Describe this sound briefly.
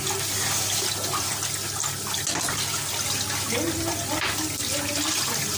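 Kitchen tap running steadily into a sink, with a few sharp knocks and clinks of kitchenware.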